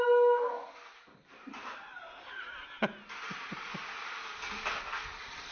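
Basenji giving a short howl that rises and then holds one pitch for just under a second, followed by softer scattered sounds and a sharp click about two and a half seconds in.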